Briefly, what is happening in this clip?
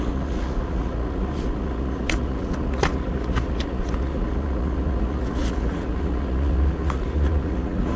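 Mercedes-Benz Citaro G C2 articulated city bus standing with its engine idling, a steady hum with several sharp clicks.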